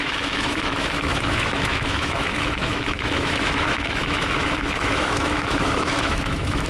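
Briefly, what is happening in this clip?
29-inch mountain bike tyres rolling over a gravel and dirt track: a dense, continuous crackling crunch, with a steady low hum underneath.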